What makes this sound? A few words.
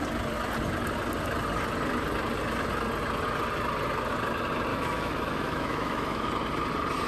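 truck engine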